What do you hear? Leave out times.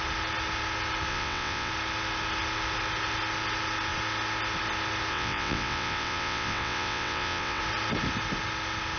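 A vehicle engine idling steadily with a constant hum.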